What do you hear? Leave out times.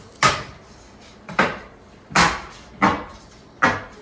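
A 120 mm computer fan being pressed down with the heel of the hand onto plastic push pins in a grill.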